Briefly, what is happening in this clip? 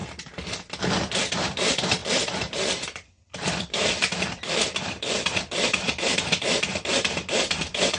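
Manual food chopper worked hard to mince onion.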